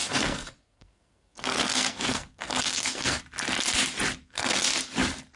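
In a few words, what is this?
slime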